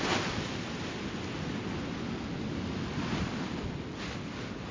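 Strong hilltop wind buffeting the microphone in gusts, a steady rush that swells about a third of a second in and again near the end.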